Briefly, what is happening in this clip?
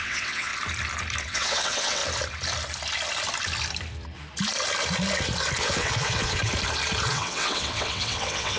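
Fresh water poured from a bottle into a shallow plastic water dish, splashing steadily.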